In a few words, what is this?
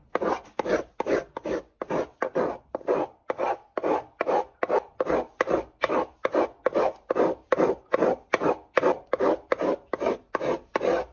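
wood rasping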